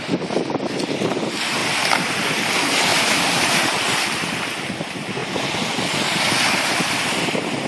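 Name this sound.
waves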